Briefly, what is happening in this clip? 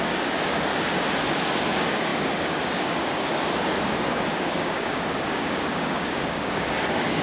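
Ocean surf breaking and washing up a sandy beach: a steady rush that swells and eases slowly, with some wind.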